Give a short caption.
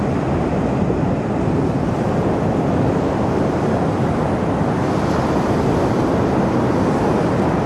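Ocean surf breaking below, mixed with wind on the microphone: a steady rush.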